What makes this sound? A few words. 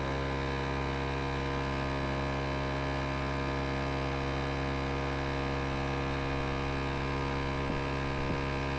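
air compressor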